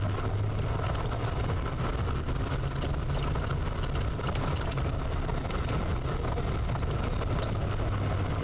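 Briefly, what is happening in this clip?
Steady loud driving noise in the open cockpit of a Birkin Seven sports car on a mountain road: a continuous rumble with a low drone that shifts slightly in pitch.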